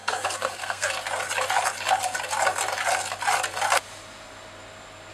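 Black plastic spoon stirring a milk-and-egg-yolk custard in a stainless steel saucepan, scraping against the pan's bottom and sides in quick strokes for about four seconds, then stopping suddenly. A light tap follows near the end.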